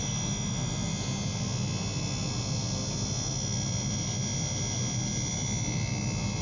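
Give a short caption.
Small electric pump circulating water through an ultrasonic test tank, giving a steady low hum with a constant high-pitched whine held over it.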